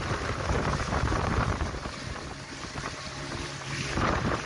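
A boat's engine runs steadily under the rush of water along the hull and wind on the microphone, with louder splashes about a second in and again about four seconds in.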